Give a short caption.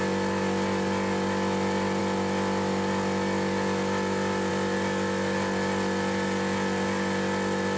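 Air compressor motor running steadily at full load with a constant hum and hiss while it feeds a paint spray gun spraying 2K acrylic paint.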